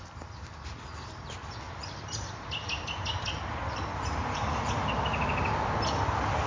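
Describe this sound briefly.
Outdoor garden ambience.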